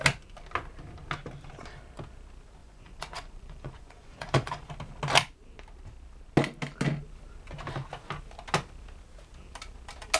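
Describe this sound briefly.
Irregular clicks and knocks of a Polaroid 195 folding pack-film camera being handled and opened out: its latches and metal parts clicking, and a few duller knocks as the camera is set on and moved about a wooden desk.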